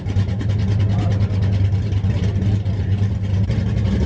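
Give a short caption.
Straight-piped Chevrolet Camaro ZL1's supercharged V8 idling loud and steady.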